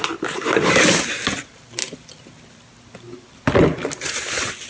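Packaging being handled and unwrapped: crinkling and rustling in irregular bursts, with one sharp knock a little past the middle.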